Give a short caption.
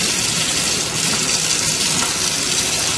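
Kitchen faucet running steadily, its stream splashing onto live blue crabs in a stainless steel sink as they are rinsed.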